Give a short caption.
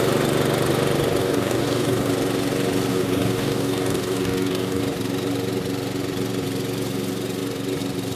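Hayter Spirit 41 petrol lawnmower engine running steadily while cutting grass, with no revving up and down now that a new carburettor seal ring has been fitted. It grows fainter as the mower is pushed away.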